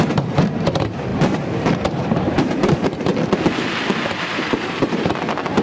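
Fireworks display: a dense, continuous run of aerial shell bursts and cracks, with a hiss swelling about three and a half seconds in as rising comets and bursts overlap.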